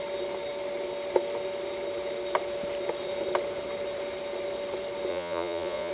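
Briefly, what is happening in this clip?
A steady hum made of several fixed tones.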